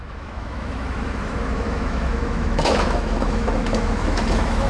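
Demolition excavator's diesel engine running and growing louder over the first two seconds. A loud crash of breaking building material comes about three seconds in, followed by a few smaller knocks of debris.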